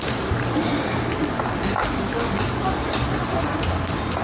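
Frozen pork belly sizzling and crackling on a tabletop barbecue grill plate, with scattered small pops and one sharper pop about two seconds in.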